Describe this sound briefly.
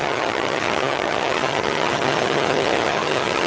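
Ocean surf breaking and washing over rocks: a steady rush that swells and eases.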